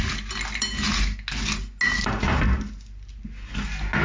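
Frozen green beans being tossed with a plastic spatula in a glass bowl: rattling and scraping against the glass, with a sharp clink about two seconds in. A short, loud clatter near the end.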